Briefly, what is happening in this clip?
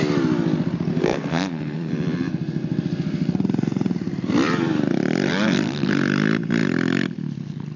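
Yamaha Raptor 700 sport quad's single-cylinder four-stroke engine running under load as it rides off, the revs rising and falling repeatedly.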